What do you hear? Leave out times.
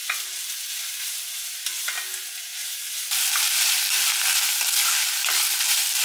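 Chopped onion sizzling in an enamel pot on a gas hob while a wooden spatula stirs it.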